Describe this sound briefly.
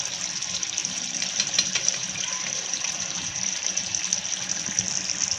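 Onion-tomato gravy simmering in a pan on the stove, a steady soft hiss with occasional faint ticks, as cubes of paneer are slid in from a plate.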